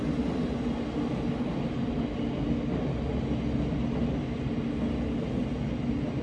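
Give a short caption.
Passenger train running past: a steady running noise with a constant low hum.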